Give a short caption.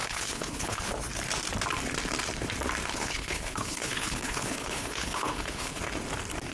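Blocks of gym chalk being crushed and crumbled.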